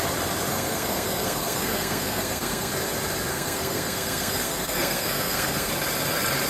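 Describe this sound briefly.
Snack-factory machinery running: a continuous mechanical hum and hiss from mixers, a belt-driven extruder and conveyors, changing abruptly in tone several times.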